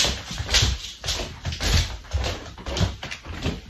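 Handling noise from a phone being moved about: irregular rustling and soft bumps, several a second.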